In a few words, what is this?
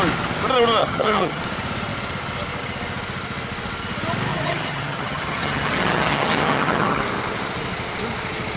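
voices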